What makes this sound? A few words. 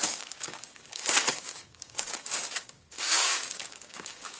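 plastic bag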